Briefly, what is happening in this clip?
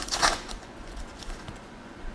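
Foil wrapper of a 2017 Panini Certified football card pack being torn open and crinkled by hand.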